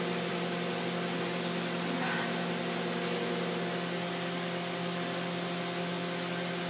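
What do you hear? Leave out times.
Mazak Integrex i200ST multitasking CNC lathe running a machining cycle behind its closed doors: a steady hum with several held tones under an even hiss.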